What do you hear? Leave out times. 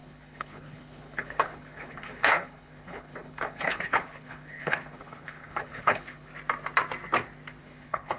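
Plastic housing of an extension-cord reel box being handled and fitted together, giving many irregular plastic clicks and knocks. A steady low hum runs underneath.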